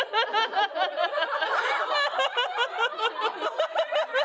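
Several women laughing hard together, in rapid, unbroken peals.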